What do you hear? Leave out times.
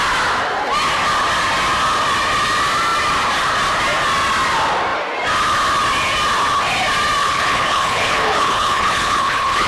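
A kapa haka group of school children chanting and singing in unison, very loud, with held notes and a few brief breaks between phrases.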